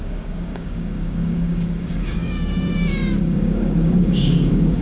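A steady low hum that slowly grows louder, with a high, slightly wavering cry lasting about a second in the middle, and a short faint hiss a little later.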